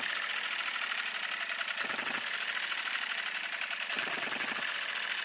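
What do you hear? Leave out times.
Enjomor 6cc model hit-and-miss petrol engine running.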